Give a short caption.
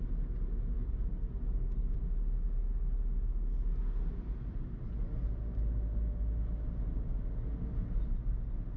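In-cabin sound of a 2010 Skoda Fabia II's 1.6 TDI four-cylinder diesel driving steadily on a wet road: a constant low engine and road rumble with tyre noise.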